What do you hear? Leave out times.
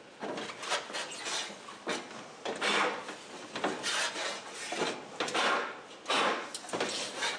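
A cloth rag wiping across an oven door's inner glass pane in a dozen or so short, irregular rubbing strokes, clearing off dust and debris.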